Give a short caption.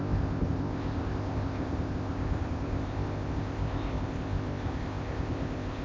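Steady low engine rumble with a constant hum over outdoor traffic noise.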